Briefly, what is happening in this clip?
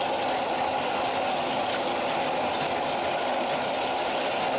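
A high-powered gas wok burner running loud and steady, with beaten eggs sizzling in oil as a metal ladle stirs and scrapes them around the wok.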